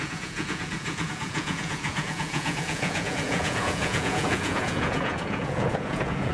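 Steam locomotive hauling a train, its rhythmic exhaust beats and the clatter of wheels on the rails growing steadily louder as it approaches.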